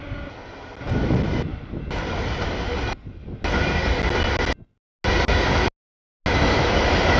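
Freight train passing: the steady rumble and clatter of rail cars on the track, broken by several sudden silent gaps from about four and a half seconds in where short clips are cut together.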